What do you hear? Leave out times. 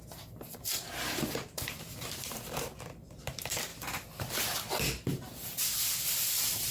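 Packing materials being handled: paper and plastic crinkling and rustling, with scattered knocks and taps from items set down on the table.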